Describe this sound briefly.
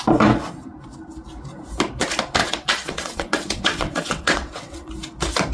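A deck of tarot cards being shuffled by hand.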